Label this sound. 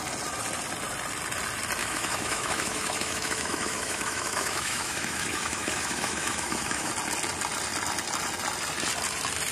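water spray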